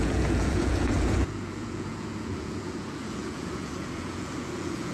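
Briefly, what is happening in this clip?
Articulated city bus approaching along a slushy road, engine and tyre noise growing louder as it nears.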